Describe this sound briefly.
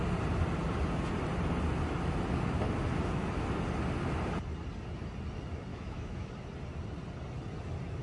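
Airliner cabin noise: a steady low rumble and rush of engines and air.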